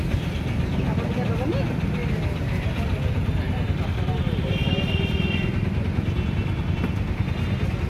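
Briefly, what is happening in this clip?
Street noise: a steady rumble of passing traffic and motorbike engines, with people talking in the background.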